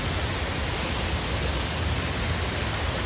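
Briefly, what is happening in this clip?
Steady rush of flowing water, an even unbroken hiss.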